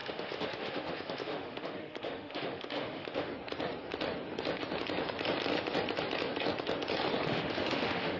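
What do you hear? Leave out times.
Heavy, sustained gunfire.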